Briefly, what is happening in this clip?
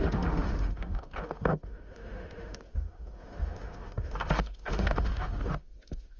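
Muffled water sound from a camera held underwater while snorkeling: water sloshing and gurgling against the camera, with a constant low rumble and many scattered clicks and splashes.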